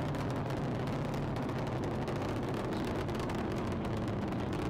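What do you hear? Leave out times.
Space shuttle launch: the rocket engines' loud, steady rumble during ascent, with no pauses or changes.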